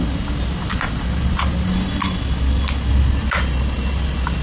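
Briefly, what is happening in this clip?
Pink Fevicol glue slime being squeezed and pressed by hand in a plastic bowl, giving a string of sharp, separate clicking pops.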